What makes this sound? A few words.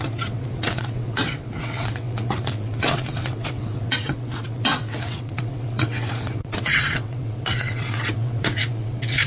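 spatula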